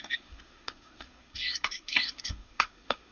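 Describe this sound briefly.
Feathered bird cat toy chirping.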